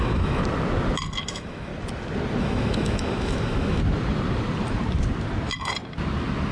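Small sea snails dropped into a metal cooking pot: two sharp, ringing clinks about four and a half seconds apart, with a few fainter ticks, over a steady wash of surf and wind.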